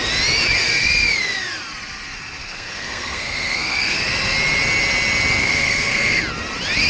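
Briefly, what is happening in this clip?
Darwin FPV CineApe 25 cinewhoop drone on a 4S battery, its brushless motors and 63 mm ducted five-blade Gemfan props whining as it flies, recorded on the drone itself.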